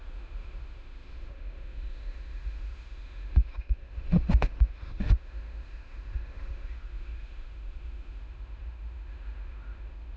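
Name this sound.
wind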